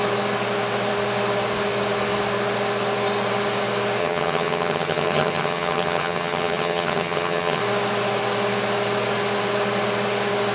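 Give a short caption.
Steady machine hum with an even fan hiss, the sound of the TIG welder and shop equipment left running between welds.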